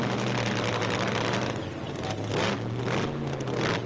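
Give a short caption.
Sand drag race cars' engines running and revving, their pitch climbing and falling again and again.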